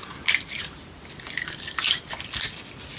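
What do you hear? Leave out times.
Blue glitter slime poked, squeezed and stretched by hand, giving irregular sticky clicks, pops and squelches.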